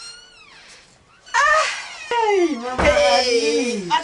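High-pitched, meow-like wailing voice calls that glide in pitch. They are faint at first, then turn loud about halfway in, ending in one long call that falls in pitch.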